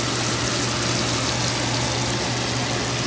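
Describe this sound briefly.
Steady hiss of cooking over a low hum.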